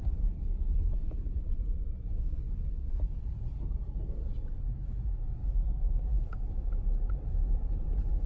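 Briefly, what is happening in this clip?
Mercedes G550 V8 and its tyres on a packed-snow trail, a steady low rumble heard from inside the cabin while driving slowly.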